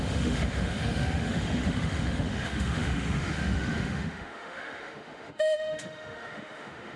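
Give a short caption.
Electric tramcar running on rails.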